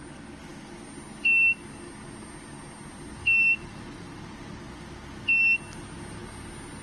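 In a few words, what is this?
alarm buzzer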